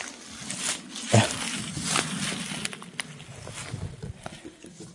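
Footsteps and legs swishing and crackling through tall, dense grass, with a brief low vocal sound about one and a half seconds in.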